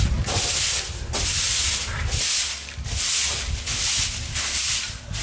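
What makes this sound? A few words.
broom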